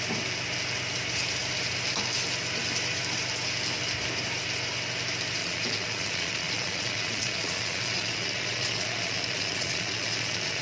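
Pieces of dried ribbonfish, coated in chilli and turmeric, sizzling steadily in hot oil in a pan, with a few light taps of the utensil as the pieces are turned over.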